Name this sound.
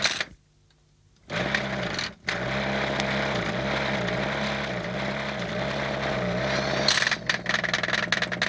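engine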